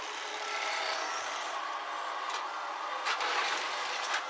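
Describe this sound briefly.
Case TV450 compact track loader spreading loose blacktop millings.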